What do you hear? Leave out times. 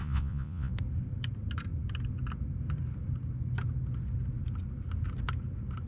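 Irregular small clicks and ticks of a screwdriver backing out the screws that hold a car's power window switch in its plastic carrier, with the plastic parts clicking as they are handled, over a steady low hum.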